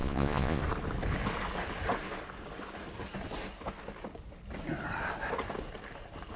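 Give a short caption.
Wind rushing over the microphone while a mountain bike rides a rough trail, its frame and parts rattling with scattered clicks and knocks.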